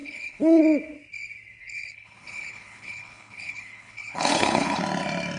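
Two owl-like hoots in the first second over steady cricket-like chirping, about two chirps a second. About four and a half seconds in, a loud rough roar lasts a second and a half.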